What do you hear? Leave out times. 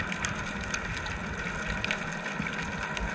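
Underwater ambience heard through a camera's waterproof housing: a steady hiss and low rumble with scattered faint clicks.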